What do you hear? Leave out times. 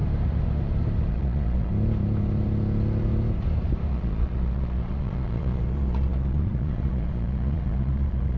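BMW F800 GS parallel-twin engine running under the rider.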